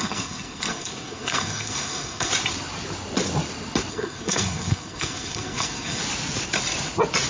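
Metal hoe blade chopping into and scraping across dry, tilled soil: irregular strikes, about one or two a second, with scraping between them.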